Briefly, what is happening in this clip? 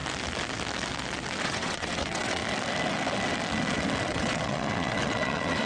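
Jet engines of a Citilink Airbus A320 on final approach, a steady rushing sound that grows louder as the airliner comes in to land.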